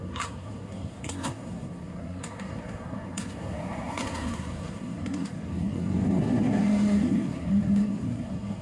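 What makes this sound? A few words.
vehicle engine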